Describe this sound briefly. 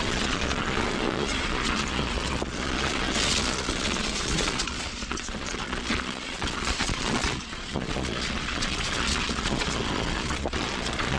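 Mountain bike (a 2020 Rocky Mountain Instinct BC) riding downhill on a wet trail.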